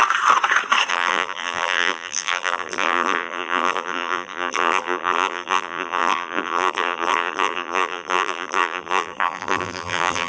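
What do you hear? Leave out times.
Refrozen block ice being bitten and chewed: a dense, continuous run of crisp crunches and crackles.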